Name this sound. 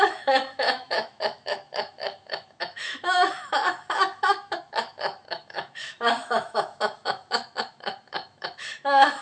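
laughter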